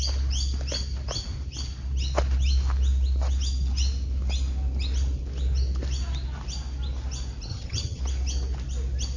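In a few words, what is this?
bird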